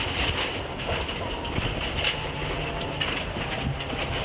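Mitsubishi Lancer Evo IX rally car running at speed on a gravel stage, heard from inside the cabin: steady engine and road noise with many small clicks and rattles of gravel thrown against the car.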